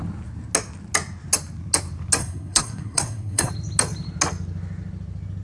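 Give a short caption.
Steel bolt being driven through a wooden post into the deck frame with a hammer.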